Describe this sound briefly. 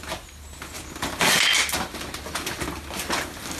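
A heavy motorcycle being rolled backwards over a crumpling plastic groundsheet: rustling and scuffing.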